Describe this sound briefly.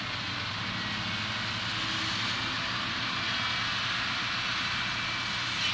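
Heavy diesel logging machinery running under load.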